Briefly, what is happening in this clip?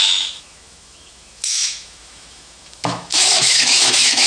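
An angle grinder runs with a steady high whine, grinding the edge of a small steel plate clamped in a vise; its note dips and recovers several times.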